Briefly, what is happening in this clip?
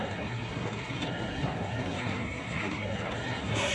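A KAI diesel-electric locomotive hauling empty flat wagons rolls slowly through a station.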